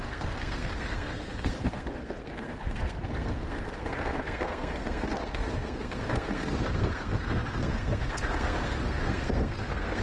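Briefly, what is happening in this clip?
Mountain bike descending a rough dirt trail at speed: wind rushing over the microphone, with tyre roar and frequent sharp clacks and rattles as the bike runs over roots and rocks.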